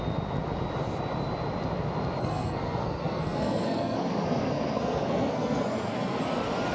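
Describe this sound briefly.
Three small jet engines on a go-kart running hard: a loud, steady roar with several high turbine whines.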